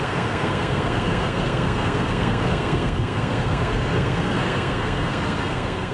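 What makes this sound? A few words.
car road noise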